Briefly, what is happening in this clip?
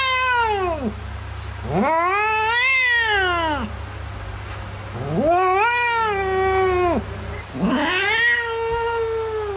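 Domestic cat meowing over and over.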